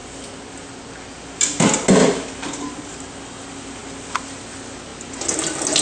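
Two sharp knocks about one and a half seconds in, then near the end water starts pouring from a saucepan onto an Excalibur dehydrator tray set over the sink as a strainer.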